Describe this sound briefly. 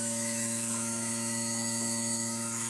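Electric vacuum pump for a pail milking machine running with a steady hum.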